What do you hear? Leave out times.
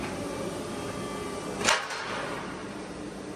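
Light-gauge steel roll forming machine running.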